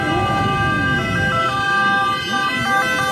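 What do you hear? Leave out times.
Several horns or siren-like signals sound together in steady tones the whole time, over a group of motorcycle engines that rev up and down again and again.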